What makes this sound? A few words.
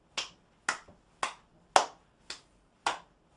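clapping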